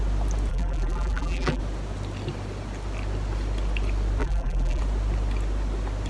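A person chewing a mouthful of ramen noodles, with small wet mouth clicks and one sharp click about a second in. A steady low hum runs underneath.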